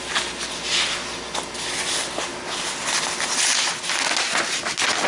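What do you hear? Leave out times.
Stiff old paper rustling and crinkling as greeting cards and envelopes are handled and a large folded newspaper page is pulled out and opened. Irregular crackles come in small clusters.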